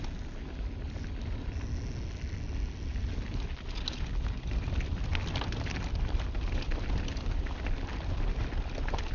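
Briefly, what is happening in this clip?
Wind buffeting an action camera's microphone as a mountain bike rides downhill, with frequent clicks and rattles from the bike on a rocky dirt trail.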